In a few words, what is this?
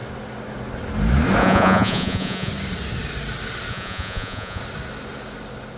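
car engine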